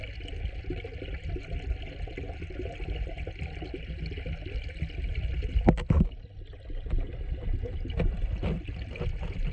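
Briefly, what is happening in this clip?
Pond water heard through a submerged camera: a steady, muffled rush and rumble of moving water with a few knocks.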